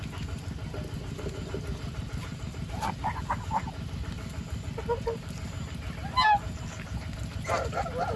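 Domestic geese honking in short clusters of calls, the loudest single honk about six and a half seconds in, over a steady low background noise.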